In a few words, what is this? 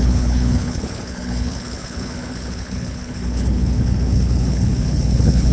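vehicle engine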